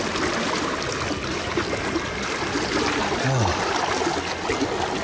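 Swift, shallow river current rushing steadily around a wader's legs. About three and a half seconds in comes a short, low voice sound that falls in pitch.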